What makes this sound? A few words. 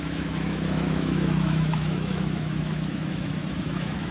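traffic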